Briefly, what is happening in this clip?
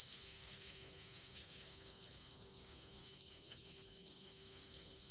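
A dense chorus of insects trilling steadily at a high pitch, a fast unbroken buzz that does not let up. A faint low steady hum runs underneath.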